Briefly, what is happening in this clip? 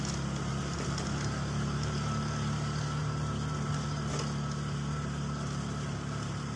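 Small vehicle engine running while driving, likely a motor tricycle.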